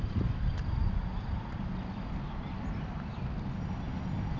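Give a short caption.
Road traffic from a busy multi-lane road.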